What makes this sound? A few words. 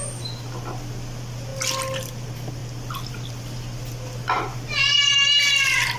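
cat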